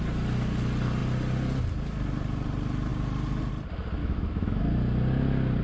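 Motorcycle engine running under way. Its revs drop about two seconds in and it chugs at low revs around four seconds, then picks up again about a second later.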